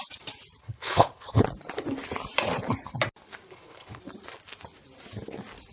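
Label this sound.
dog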